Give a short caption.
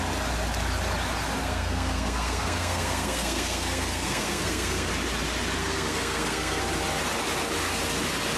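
Wake waves from a passing river barge washing against the riverbank, with wind rumbling on the microphone. A faint steady engine hum from the barge runs underneath.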